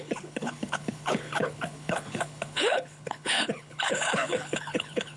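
A man laughing hard and long, in quick breathy pulses of laughter, several a second.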